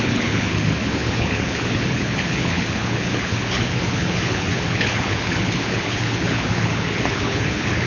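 Steady rain falling, an even hiss with a few faint drop ticks, over a low hum.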